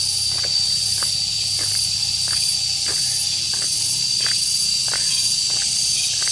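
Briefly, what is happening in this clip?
A steady chorus of insects trilling.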